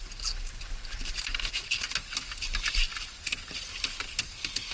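Landing net being handled on a boat deck with a fish in it: scattered light clicks and rattles of the net's metal frame and handle, with one louder knock about three seconds in, over a low rumble.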